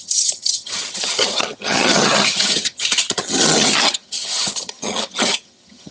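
Packing tape on a cardboard shipping box being slit and torn open, a series of short scraping, tearing strokes starting about half a second in.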